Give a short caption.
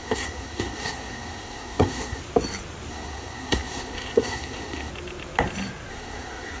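Knife striking a cutting board while cutting wood ear mushrooms.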